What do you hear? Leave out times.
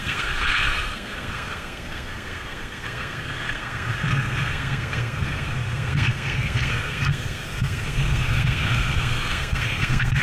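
Skis scraping and carving over firm snow in a steep descent, the sound swelling with each turn, with wind rushing over the microphone. There are a few sharp knocks.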